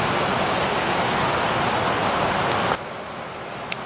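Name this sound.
river water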